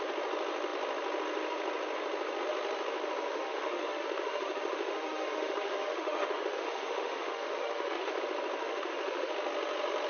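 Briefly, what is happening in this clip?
Diesel engine of a JCB backhoe loader running steadily while its rear bucket digs, together with a farm tractor's diesel engine idling.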